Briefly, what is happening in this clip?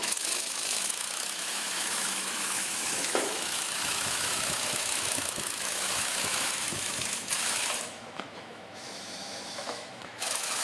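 Lego Power Functions M motors whirring through plastic gears while a Lego Technic tracked vehicle drives, its plastic tread links clattering on a tile floor.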